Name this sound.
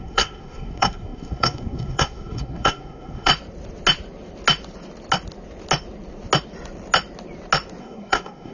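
hammer on anvil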